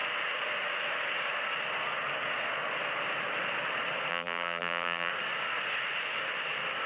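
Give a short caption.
A long string of MTH model tank cars rolling past on the layout's track, giving a steady, even rolling noise that does not change.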